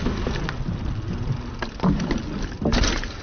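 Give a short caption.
Mountain bike rolling along a dirt trail.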